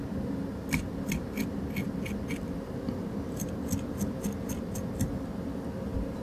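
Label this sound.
dubbing brush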